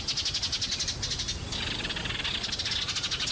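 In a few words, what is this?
sparrow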